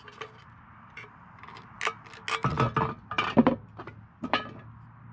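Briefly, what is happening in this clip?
Tin snips cutting a strip from a thin metal food can: repeated sharp metallic snips and crunches with the can rattling. They come in several bursts.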